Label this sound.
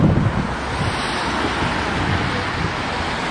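wind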